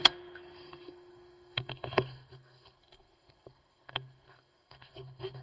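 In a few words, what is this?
rifle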